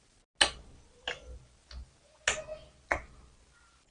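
Close-miked chewing of a mouthful of sausage: quiet wet mouth clicks and smacks, about five sharp ones spaced half a second to a second apart.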